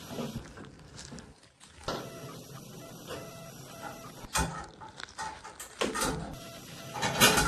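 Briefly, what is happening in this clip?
A steady mechanical hum that cuts out and comes back several times, with clicks and a brief scraping noise in the gaps, while a grabbing tool works a toy car lodged in a tub drain.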